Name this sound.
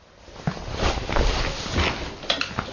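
handling noise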